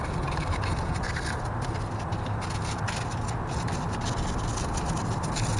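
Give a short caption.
Hand brush scrubbing grime off an engine block: a continuous scraping rub, with a few light knocks.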